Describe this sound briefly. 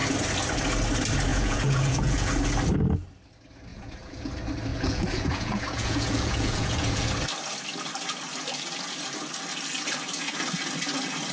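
Flush water running through a Boss 302 engine block and splashing out into a plastic bucket: a steady gushing of water.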